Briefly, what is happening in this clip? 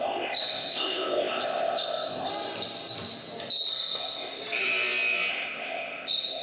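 Basketball game sound in a large gymnasium: a ball being dribbled on the hardwood court amid indistinct crowd chatter, all echoing in the hall.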